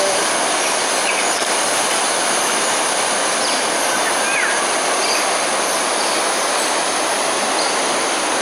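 Steady outdoor ambience: a high, unbroken insect drone over an even hiss, with a few faint short bird chirps.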